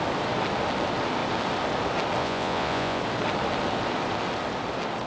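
Steady background hiss with no speech, fading out near the end.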